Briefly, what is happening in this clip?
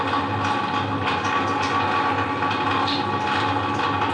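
A steady machine-like drone made of several held tones over an even hiss, with faint clicks scattered through it.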